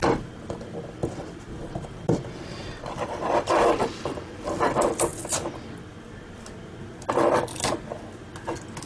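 Fingers handling and picking at the flat lithium cells of a laptop battery pack: a couple of sharp clicks, then three short bursts of rubbing and scraping, around three and a half, four and a half and seven seconds in.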